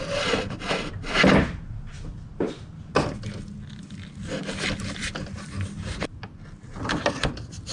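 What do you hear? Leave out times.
Hands working a speedometer cable through the firewall: irregular clicks, knocks and scraping of the cable housing, rubber grommet and plastic fittings.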